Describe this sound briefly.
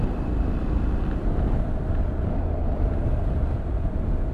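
Motorcycle riding along a road: the engine running with heavy wind rumble on the microphone, its note rising a few times as it accelerates.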